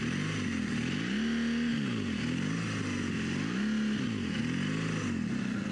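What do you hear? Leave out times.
Adventure motorcycle engine pulling at low speed through deep snow.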